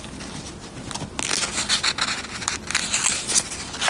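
Paper rustling and crinkling as a hand handles and starts to turn a page of a picture book, a string of short scratchy rustles beginning about a second in.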